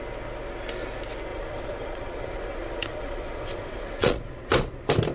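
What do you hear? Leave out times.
Pliers clicking against the metal end bell of a Traxxas 380 brushless motor as it is pried off during teardown: a few faint clicks.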